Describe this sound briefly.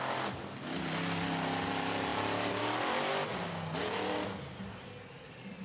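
Bigfoot monster truck's engine revving up and falling back over and over as the truck drives the dirt course, with several brief dips in loudness between runs of throttle.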